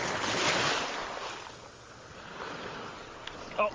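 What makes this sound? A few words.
surf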